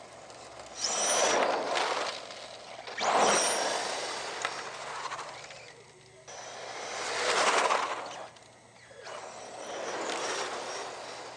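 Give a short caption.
Brushless electric motor of a 1:10 scale RC drag car (5700kV motor on a Mamba Max controller, belt-driven Tamiya 415 chassis) revved in about five throttle bursts while the throttle curve is tested. Each burst is a rush of motor and drivetrain noise that swells and fades, and two of them carry a whine that climbs steeply in pitch.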